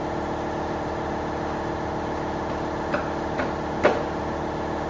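Steady hum of a running motor, with three light knocks about three to four seconds in as the new sanding drum is worked onto the drum sander's shaft.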